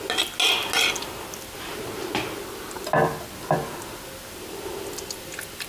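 A metal spoon clinking and scraping against a ceramic bowl and plate while a tuna mixture is spooned out. Three quick clinks come in the first second, then a few more spaced taps.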